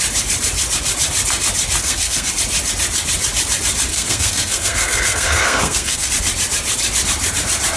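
Palms of the hands rubbed briskly together, a faint, fast, even swishing of about eight to ten strokes a second, with one slightly louder swish about five and a half seconds in.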